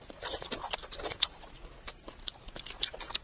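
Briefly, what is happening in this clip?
Chewing and biting into a whole sauced fish, a dense, irregular run of crunchy clicks and wet smacks.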